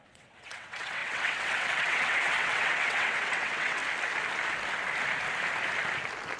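A large audience applauding, the clapping swelling in about half a second in and then holding steady.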